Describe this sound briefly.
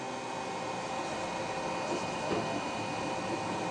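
Raise3D N1 3D printer running a print at high speed: a steady fan whir and the whine of its stepper motors as the print head moves over the part.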